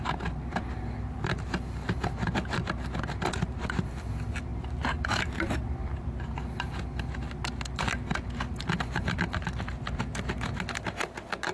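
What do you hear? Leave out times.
A jagged piece of rusty sheet metal scraped again and again against a leather motocross boot to scuff it.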